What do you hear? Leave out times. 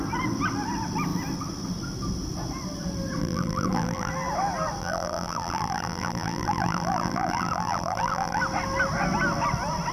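A pack of coyotes howling and yipping together: a dense chorus of short rising and falling yips, with a few longer drawn-out howls.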